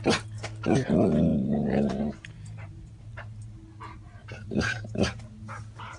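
Husky dog grumbling: a low, rough, growl-like vocalization about half a second in, lasting about a second and a half. A few sharp knocks come before and after it.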